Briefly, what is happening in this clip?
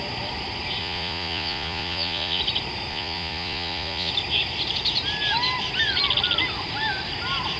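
Birds calling along an African riverbank over a steady high-pitched background hum, with bursts of rapid trilling now and then.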